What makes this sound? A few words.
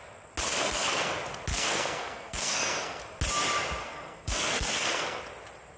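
pistol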